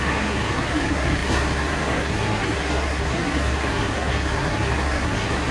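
Tractor engine running steadily, with no change in speed.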